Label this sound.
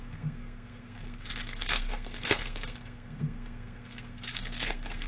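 card pack wrapper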